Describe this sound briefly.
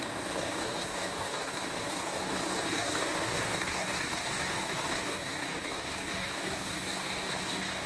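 Six-cylinder diesel engine of a Mercedes-Benz Actros 1846 truck idling steadily.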